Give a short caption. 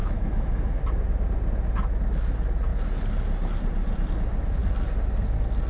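Spinning reel being cranked in spells, its gears whirring, over the steady low rumble of the boat's engine.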